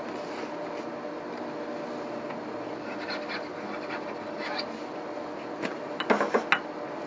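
Hands rubbing and scraping billiard cloth along the edge of the pool table bed, with a quick cluster of sharp clicks near the end.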